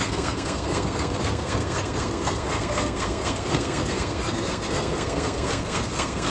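Large Bessemer stationary oil engine running steadily with a regular beat.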